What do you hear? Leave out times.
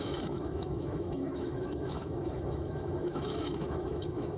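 Water spraying inside a running dishwasher during its rinse cycle, heard from inside the tub: a steady rush of water with a low hum beneath and a few sharper spatters.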